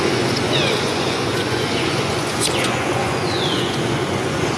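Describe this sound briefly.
Steady outdoor background hiss with a bird calling.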